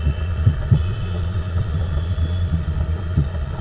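Steady low background rumble with no speech, broken by a few soft low thumps about a second in and again near the end.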